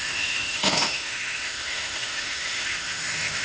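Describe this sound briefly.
Kitchen faucet running steadily into a stainless steel sink as a nitro RC engine's exhaust pipe is rinsed out under the stream.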